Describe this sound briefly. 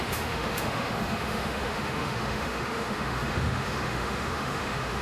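Heavy lorry running at low speed, a steady engine and road noise.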